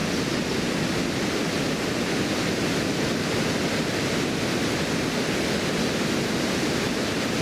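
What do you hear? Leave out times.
River water pouring over a stone weir and churning below it: a steady, unbroken rush of water.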